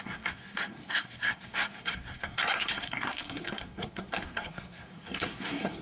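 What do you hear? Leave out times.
Ratchet wrench working the 12 mm centre bolt of the oil filter cover.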